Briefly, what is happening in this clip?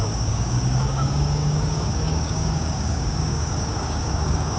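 Outdoor lakeside ambience: distant honking waterfowl over a low rumble of wind on the microphone.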